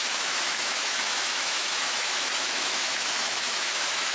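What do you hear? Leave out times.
Small waterfall plunging about 40 feet over wet rock ledges, making a steady, even hiss of falling and splashing water.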